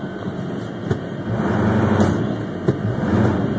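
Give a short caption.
Tow truck's engine idling, heard from inside the cab.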